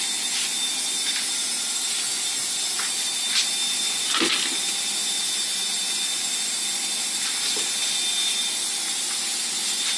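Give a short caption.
A steady high-pitched whine over hiss, with a few sharp knocks: young dwarf rabbits moving about in a wooden hutch.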